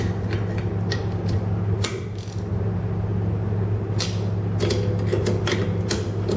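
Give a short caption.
Small ratchet wrench clicking and clinking as the through-bolts of an electric motor's end bells are tightened down after a bearing replacement: irregular light metallic clicks.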